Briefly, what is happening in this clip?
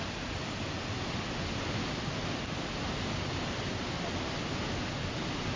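Skógafoss, a tall waterfall, pouring into its plunge pool, heard up close as a loud, steady rush of noise.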